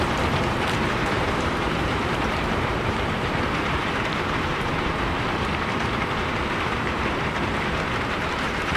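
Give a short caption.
Rain falling.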